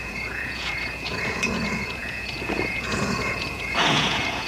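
Crickets chirping steadily, with faint low grunts from the Hulk and, about four seconds in, a short, louder growl as he takes the glass bottle to his mouth.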